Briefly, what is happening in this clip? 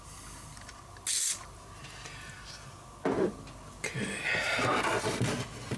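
Short hisses of aerosol contact cleaner sprayed into the radio cassette's band switch, with rapid clicking as the switch is worked back and forth to clean its contacts.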